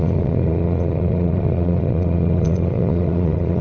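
Yamaha XMAX scooter's single-cylinder engine running steadily at low speed, a constant low drone.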